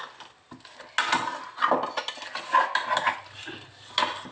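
A steel spoon stirring and turning chicken pieces in thick masala inside a pressure cooker, with irregular clinks and scrapes against the pot's metal walls.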